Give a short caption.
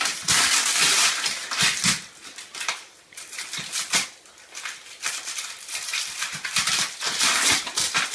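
Small dog ripping and shredding paper mail: paper tearing and crinkling in several bursts.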